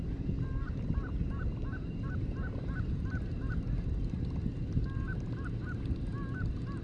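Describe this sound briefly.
Geese honking in several runs of short calls, over a steady low rumble.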